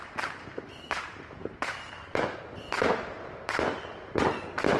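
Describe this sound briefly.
Consumer fireworks set off by neighbours.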